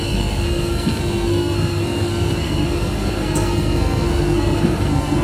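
Railcar rolling slowly along the track: a steady mechanical hum with a constant held tone, and a single light click about halfway through.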